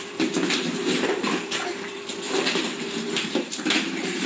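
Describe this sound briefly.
Quad roller skate wheels rolling on a tiled floor: a steady rumble, with frequent clicks and knocks as the skates cross the floor and the skater turns.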